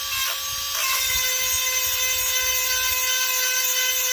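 Cordless rotary chainsaw-chain sharpener spinning up to speed, then running with a steady high whine. From about half a second in, a grinding hiss joins it as the stone works a chain tooth.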